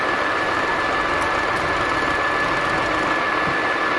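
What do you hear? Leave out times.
Metal lathe running with a steady whine from its drive while the spinning chuck turns the workpiece under the cutting tool.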